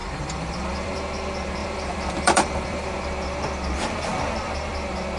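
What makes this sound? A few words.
car engine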